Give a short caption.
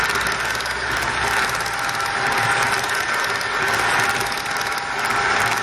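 Fleischmann model train low-loader wagons rolling past on the track: a steady rattle and clatter of small metal wheels on the rails, with a steady whine underneath.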